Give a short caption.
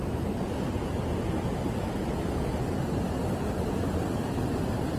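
Fast mountain stream rushing over boulders in white water: a loud, steady wash of water noise.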